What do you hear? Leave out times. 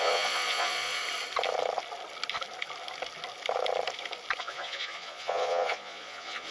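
Underwater camera sound: a steady watery hiss scattered with crackling clicks.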